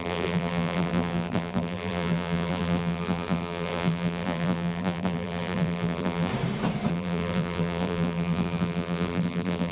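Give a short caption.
Sotetsu Line electric commuter train passing close by a level crossing: a steady rumble of wheels on rails with rhythmic clickety-clack over the rail joints.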